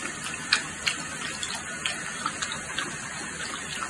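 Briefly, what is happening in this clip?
Newborn puppies suckling at their mother: faint, irregular wet smacking and clicking over a low steady hiss.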